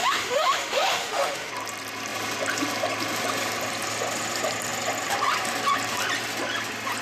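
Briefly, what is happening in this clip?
Small electric oil expeller running as it presses dried coconut (copra).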